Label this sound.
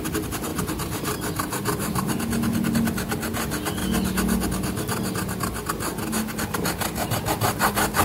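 paintbrush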